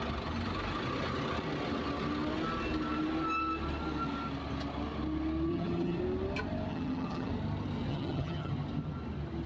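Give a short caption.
Heavy diesel engines of an excavator and a dump truck running at work, a steady low rumble.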